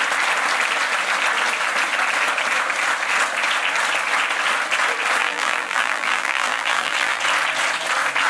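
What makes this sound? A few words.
applause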